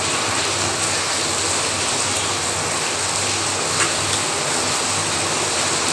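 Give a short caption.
Steady hiss of heavy rain.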